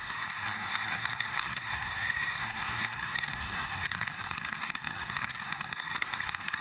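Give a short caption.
IMCA stock car's V8 engine running hard at race speed, heard from inside the cockpit, with a steady rattling over it.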